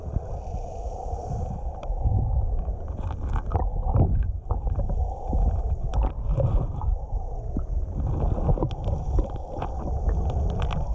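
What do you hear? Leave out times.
An action camera taken underwater.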